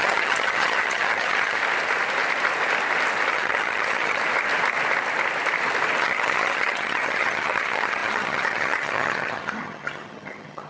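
Audience applauding: dense clapping that starts at once, holds for about ten seconds, then thins out to a few scattered claps.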